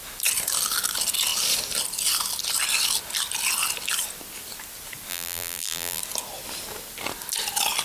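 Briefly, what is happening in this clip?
Close-miked chewing of packed real snow.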